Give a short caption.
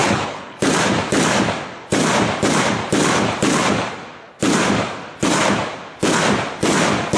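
Mascleta.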